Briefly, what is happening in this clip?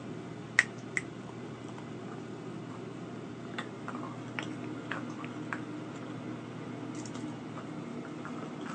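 Puppy gnawing on a chew toy.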